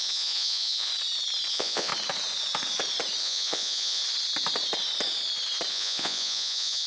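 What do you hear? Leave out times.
Ground fireworks set piece going off: a dense, continuous run of overlapping falling whistles, with crackling and pops throughout.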